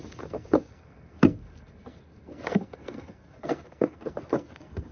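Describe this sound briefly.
Irregular crunching and scraping of packed snow underfoot: footsteps on a snow-covered wooden deck.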